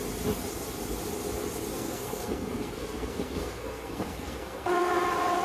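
Vinyl cutting plotter running as it cuts, an even fluttering mechanical noise of its motors and cutter head. About four and a half seconds in, a louder steady motor whine with several pitches starts suddenly as the cutting job finishes.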